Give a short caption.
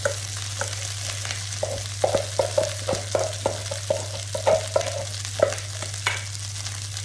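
Garlic in oil sizzling steadily in a nonstick frying pan as cooked rice is scooped into it from a pot.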